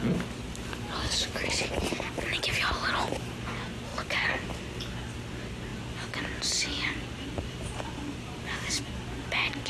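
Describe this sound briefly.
A person whispering in short bursts on and off, over a faint steady low hum.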